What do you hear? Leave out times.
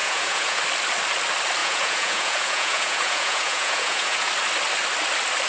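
Small forest stream pouring over a low rock ledge in a little waterfall.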